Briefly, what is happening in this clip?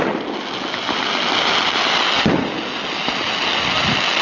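Professional fireworks display: firework cakes and aerial shells firing in a fast, irregular run of sharp bangs, with hiss and crackle filling the gaps between them.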